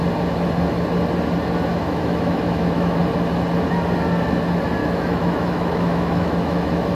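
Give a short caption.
A steady low machine hum with a fainter higher tone above it, over an even hiss.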